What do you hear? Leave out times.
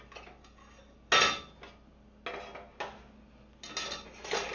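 Cookware clanking and rattling on a gas stove's grates as a red Dutch oven and a steel saucepan holding a mesh strainer are moved about.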